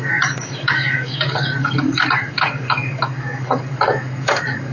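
Irregular sharp metallic clicks and ticks of hand tools working on a car battery's terminal clamps and hold-down while it is being removed, over a steady low hum.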